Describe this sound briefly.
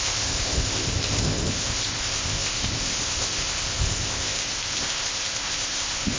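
Steady rain with rolling thunder.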